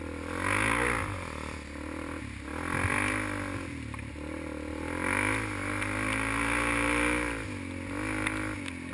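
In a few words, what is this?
ATV engine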